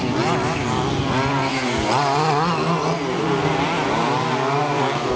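Small two-stroke petrol engines of 1/5-scale HPI Baja RC buggies racing, several at once, their pitches rising and falling over each other as the throttles open and close.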